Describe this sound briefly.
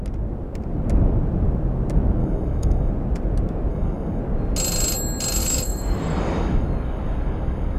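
A telephone ringing over a low, steady rumble of ambience.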